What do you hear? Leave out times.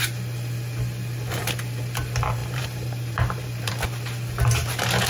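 Sliced rice cakes and frozen dumplings dropped by hand into a pan of broth, making scattered soft plops and clicks.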